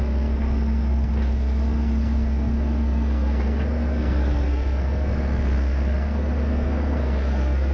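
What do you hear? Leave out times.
Tracked excavator's diesel engine running under load, a deep steady drone with a hydraulic whine that comes and goes and shifts pitch as the boom, bucket and slew are worked. A few sharp knocks and cracks, about three in all, from the bucket digging into stony soil.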